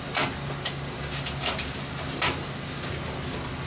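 Metal RV gas range being jiggled loose in its cabinet opening: two sharp knocks, about half a second and two and a half seconds in, with a few light ticks between.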